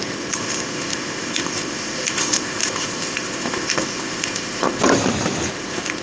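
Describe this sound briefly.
Close-up crunchy chewing of young tamarind pods.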